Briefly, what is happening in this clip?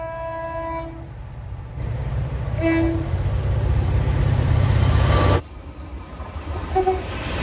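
Horns of trains passing through a station, sounding again and again across several short spliced clips: some long blasts, some short toots. Between them comes the heavy rumble of trains passing at speed, and each clip cuts off abruptly.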